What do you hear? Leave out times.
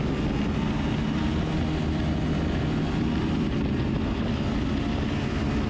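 Suzuki SV650's 645 cc V-twin engine under race load, heard on board.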